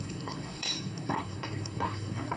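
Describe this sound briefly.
Chopsticks tapping and scraping against a glass bowl while mixing raw chicken wings in their seasoning: irregular clicks, a few with a short glassy ring, over a steady low hum.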